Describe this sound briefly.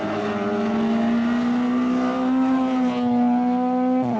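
Race car engines accelerating hard uphill at full throttle. The engine pitch climbs through each gear and drops sharply at the upshifts, several times over as different cars go by in turn.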